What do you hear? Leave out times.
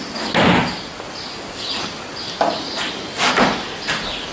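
Scattered knocks and footfalls on a hall floor as a dancer moves and a man walks to a table.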